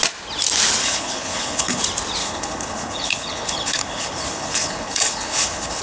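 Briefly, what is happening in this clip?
An axe chopping into and splitting small sticks of wood.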